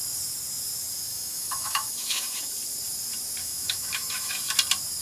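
A steady high hiss with scattered light clicks and taps as fingers handle the small plastic-and-metal toy steam boat.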